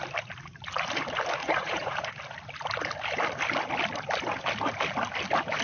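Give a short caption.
A hand swishing and scrubbing a plastic toy figure under shallow water to wash it clean.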